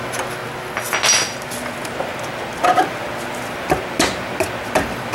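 An irregular series of sharp metal knocks and clinks as a new steel pivot pin is worked into the front axle of a Ford 8N tractor, the pin and axle being wiggled and tapped to line up in the tight new bushing.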